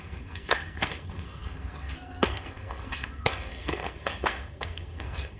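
Tarot cards being handled on a table: faint scattered taps and rustles, a dozen or so small clicks spread over several seconds.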